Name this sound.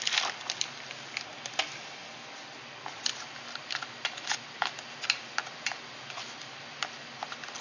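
whisk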